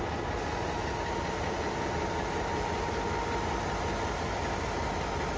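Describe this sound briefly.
Diesel-electric freight locomotive engine being started up.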